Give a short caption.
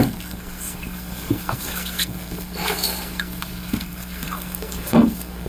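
Handling noise from knotting a rocket shock cord on a cutting mat: scattered knocks and rustles of cord and parts.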